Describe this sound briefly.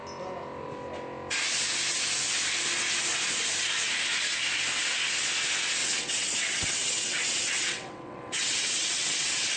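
Compressed-air blow gun hissing as an engine bearing shell is blown clean before fitting.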